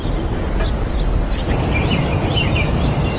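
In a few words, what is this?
birds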